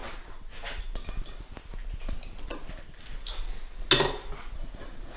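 Metal hand tools clinking and clattering together as a wrench is picked out, with a sharp metallic clank about three and a half seconds in.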